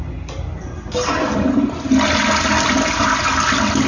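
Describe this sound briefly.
Vortens dual-flush toilet flushing.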